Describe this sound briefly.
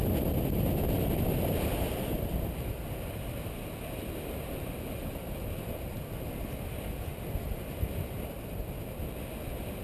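Wind rushing over the microphone of a camera on a paraglider in flight.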